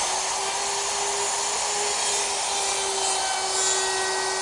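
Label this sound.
router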